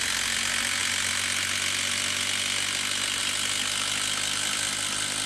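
Makita 18V brushless impact driver hammering steadily under load as it drives a two-and-a-half-inch lag screw into a wood stump through a long extension bit.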